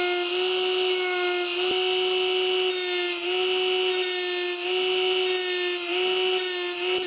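Milwaukee cordless right-angle die grinder running at high speed with a steady whine, its small disc grinding the steel blades of a mower attachment to sharpen them. The pitch dips a little each time the disc bites, with repeated bursts of grinding hiss, and near the end the contact turns to a fast chatter.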